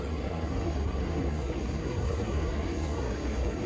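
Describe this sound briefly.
Elevated subway train running on the steel viaduct overhead: a steady, loud rumble with faint high-pitched wheel squeals.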